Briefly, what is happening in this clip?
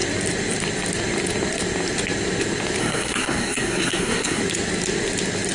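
Kitten eating wet cat food from a plate.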